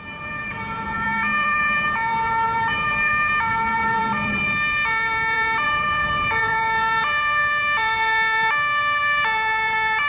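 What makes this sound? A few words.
siren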